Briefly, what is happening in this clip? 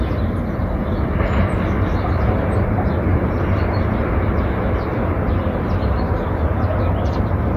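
Outdoor dawn ambience: a steady low rumble, with many small birds chirping briefly and repeatedly over it.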